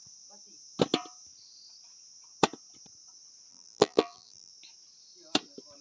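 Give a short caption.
A steady, high-pitched insect chorus of crickets, broken by about a dozen sharp knocks at uneven intervals. A few of the knocks carry a short ringing tone.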